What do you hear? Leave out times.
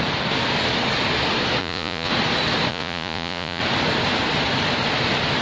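Many power looms running at once in a weaving shed, their clatter merging into a loud, steady din.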